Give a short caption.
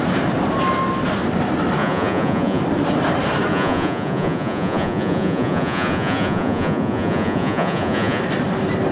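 Empty covered cement hopper cars of a freight train rolling past on the track, with steady wheel-on-rail noise.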